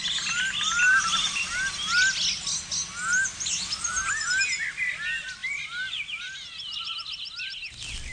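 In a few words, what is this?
bird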